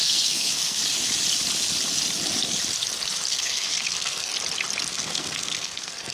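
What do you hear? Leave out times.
White perch deep-frying in hot grease.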